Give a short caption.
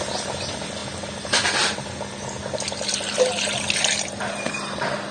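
Water poured from a steel bowl into a steaming pot of beef curry: faint pouring and splashes.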